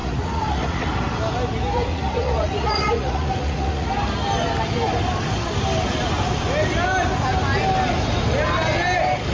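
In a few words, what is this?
traffic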